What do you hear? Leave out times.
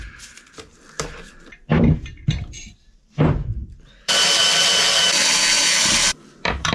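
Work sounds cut together.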